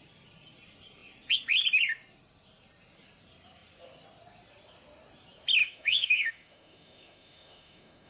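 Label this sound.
bulbul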